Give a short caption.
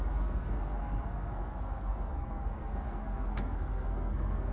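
Mahindra Thar 4x4 on the move: a steady low engine and road rumble while driving.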